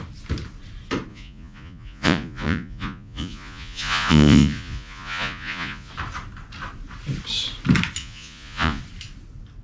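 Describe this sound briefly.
Razor knife cutting clear plastic shelf liner along a straight edge on plywood: scattered short scrapes, taps and knocks as the knife, straight edge and liner are worked.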